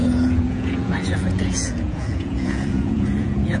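A runner breathing hard, with short hissing breaths, while wind rumbles on the phone's microphone over a steady low hum.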